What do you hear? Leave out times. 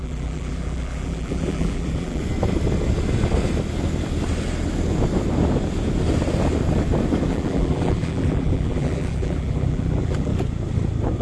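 Motorcycle engine running steadily while riding at low speed.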